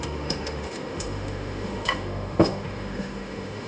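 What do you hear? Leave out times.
Light clinks and scrapes of a utensil against a mixing bowl and a steel kadai as yogurt masala paste is scraped into simmering tomato gravy.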